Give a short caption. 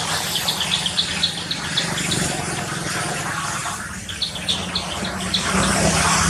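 Outdoor ambience by the water.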